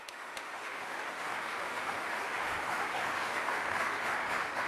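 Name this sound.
applause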